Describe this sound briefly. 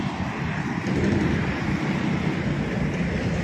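Road traffic on a wide highway.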